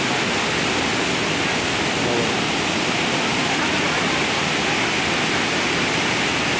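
Waterfall cascading over rocks and boulders: a steady, loud rush of falling water.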